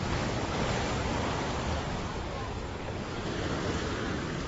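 Small waves washing onto a sandy beach, with wind on the microphone; the sound cuts off abruptly just before the end.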